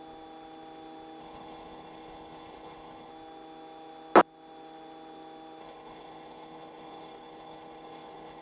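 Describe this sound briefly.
Steady electrical hum and light hiss on a helicopter's headset intercom audio feed, made of several fixed tones.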